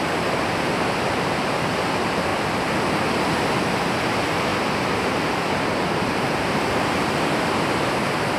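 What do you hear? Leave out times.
Ocean surf breaking and washing ashore, a steady, even rush of noise with no distinct crashes standing out.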